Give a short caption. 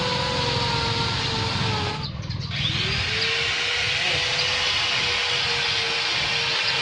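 A small motor or engine runs with a steady whine and a hiss.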